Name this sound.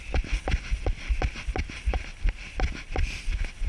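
footsteps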